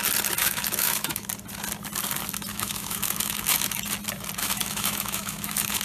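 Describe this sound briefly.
Thin plastic inner bag of a boxed cake mix crinkling and rustling as it is handled and shaken, with the dry mix poured out of it into a plastic bowl.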